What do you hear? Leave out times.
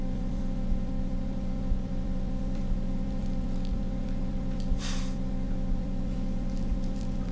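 Steady electrical hum from the hall's sound system.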